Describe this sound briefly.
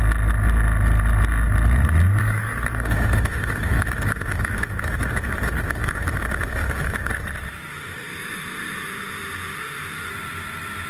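Ski-Doo snowmobile engine running while riding a trail.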